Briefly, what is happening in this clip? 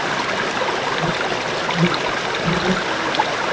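Water sloshing in a plastic gold pan as a test sample is panned.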